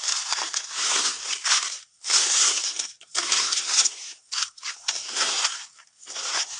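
Footsteps crunching through dry leaf litter and leafy undergrowth rustling against the walker, in uneven bursts with brief pauses.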